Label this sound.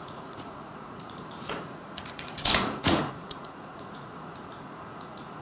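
keyboard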